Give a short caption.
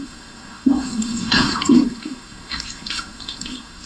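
A metal spoon stirs thick gram-flour batter with potato cubes in a glass bowl, in separate wet, squelching strokes.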